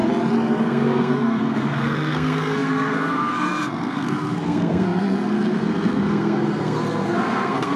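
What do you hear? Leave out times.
GT3 race car engines running hard as several cars pass through a corner in a line, their pitch sweeping up and down again and again as they brake, downshift and accelerate away.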